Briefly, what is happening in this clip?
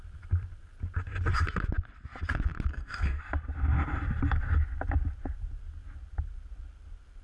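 Handling noise from the camera being moved and set down.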